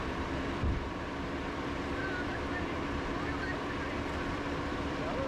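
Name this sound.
engine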